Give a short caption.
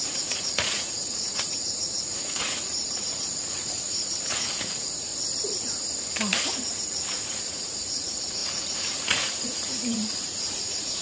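Forest insects chirping.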